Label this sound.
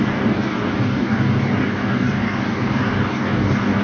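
fan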